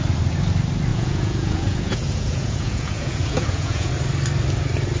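Steady low rumble of street traffic and motorbikes, with a couple of light clicks about two and three seconds in.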